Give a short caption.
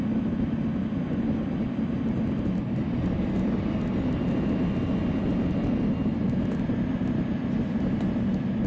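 Cummins ISL9 diesel engine of a 2010 NABI 40-SFW transit bus running under way, heard from the back of the bus cabin as a loud steady low drone.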